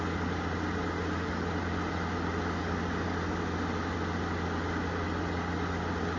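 DD51 diesel-hydraulic locomotive idling at a standstill, its twin V12 diesel engines running in a steady low drone.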